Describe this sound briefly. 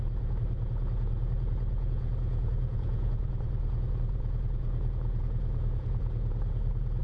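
Single-engine Cessna 172RG Cutlass's four-cylinder Lycoming engine and propeller running steadily at low taxi power, heard from inside the cockpit as a deep, even drone.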